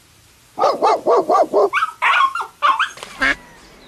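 A dog barking: a quick run of about five barks starting about a second in, then a string of higher-pitched yelps, the last bark just before the end.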